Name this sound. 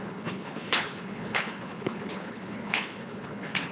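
clicks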